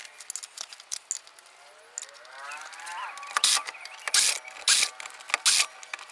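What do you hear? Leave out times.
Wheel bolts being fitted and tightened on a car's front wheel with a ratchet wrench.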